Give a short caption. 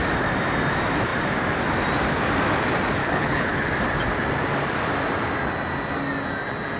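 RC Extra 300 model plane heard from a camera mounted on it: the motor and propeller run continuously under heavy wind rush. A faint whine dips and rises as the throttle changes through the manoeuvres.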